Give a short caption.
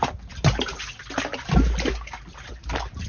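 Water trickling and splashing into a shallow muddy pool in irregular splashes, with low rumbling on the microphone.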